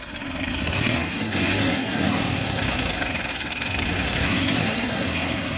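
Massey Ferguson 241 DI tractor's three-cylinder diesel engine labouring under heavy load as the tractor tries to drive out of deep paddy mud. The engine speed rises and falls twice.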